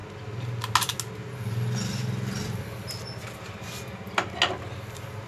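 A steady low hum that swells for a couple of seconds, with a few light metallic clinks and rattles.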